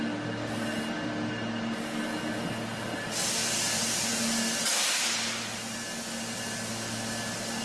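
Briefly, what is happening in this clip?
RTD A-Line electric commuter train (Hyundai Rotem Silverliner V) standing at the platform, its onboard equipment humming steadily with several constant tones.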